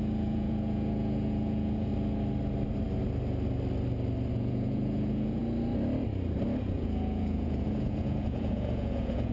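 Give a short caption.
Quad (ATV) engine heard from on board, running steadily at low speed.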